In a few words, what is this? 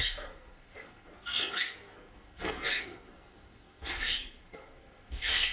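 dog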